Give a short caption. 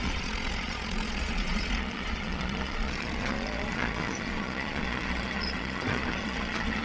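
Diesel engines of a Caterpillar 312C tracked excavator and a small bulldozer running steadily as they work soil, with scattered short knocks and clanks.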